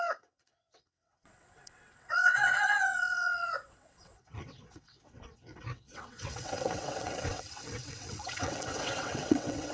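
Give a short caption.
A brief snort close to the microphone.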